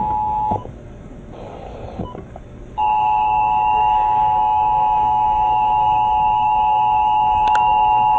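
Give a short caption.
Emergency Alert System test tones from a weather-alert radio's FM speaker.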